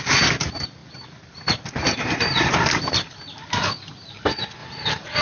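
Cattle jostling and feeding at a bucket of rice bran mixed with salt: irregular scuffing, rustling and a few knocks, with faint short high bird chirps.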